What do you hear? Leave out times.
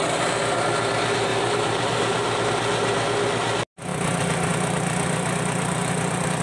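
Motor-driven grinding mill running steadily with a constant high whine, grinding rice husks fed in from its hopper into bran. The sound is broken by three brief dropouts.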